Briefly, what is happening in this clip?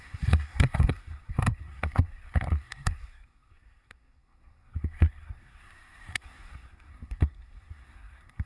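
Snowboard riding through deep powder: the board hisses through the snow.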